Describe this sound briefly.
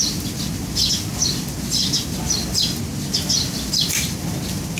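Small birds chirping all through in short, high, closely repeated notes, over a steady low background hum.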